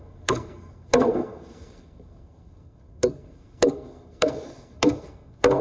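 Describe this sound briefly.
Framing hammer driving nails into 2x8 lumber framing.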